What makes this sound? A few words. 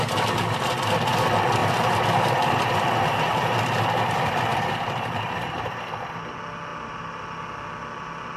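food processor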